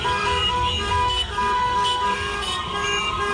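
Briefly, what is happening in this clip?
Car horns honking over and over, held tones starting and stopping, over the low rumble of street traffic and a crowd on foot.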